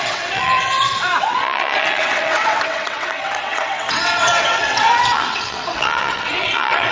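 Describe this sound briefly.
Live basketball court sound in a large echoing gym: the ball bouncing on the hardwood floor, sneakers squeaking as players cut and stop, and players' voices calling out.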